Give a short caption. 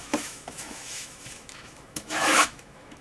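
Hands handling and opening a cardboard collectible mini-helmet box: irregular knocks and rubbing of cardboard and plastic.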